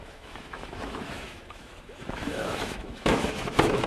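Hands handling a blower door's fabric panel and fan collar: fabric rustling with several sharp knocks and crackles starting about three seconds in, over a steady rushing hiss.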